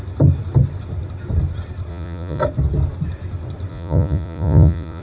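A steady low engine rumble, as from an idling off-road vehicle, with about six short knocks and rattles on top; the loudest come near the start and near the end.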